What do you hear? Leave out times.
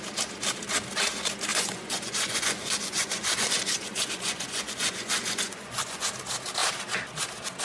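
Knife slicing through a head of raw green cabbage on a cutting board in a quick run of crisp cutting strokes.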